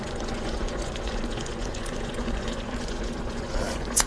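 Soup simmering in a stainless steel pot over a gas burner: a steady, even watery hiss. About four seconds in come two sharp metal clinks of a spoon.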